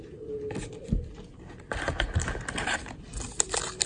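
Handling of a trading-card pack: a few soft taps, then from about two seconds in the crinkling of the pack's wrapper as it is pulled from the hobby box, growing louder near the end.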